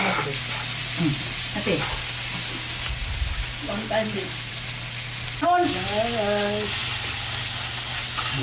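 Pork belly and seafood sizzling in a grill pan on a portable gas stove, a steady frying hiss. Brief voices cut in now and then, loudest about five and a half seconds in.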